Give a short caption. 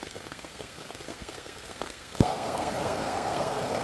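Steady rain pattering on leaves and wet ground.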